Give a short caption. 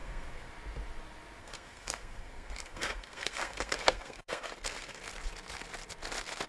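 Plastic treat packaging being handled.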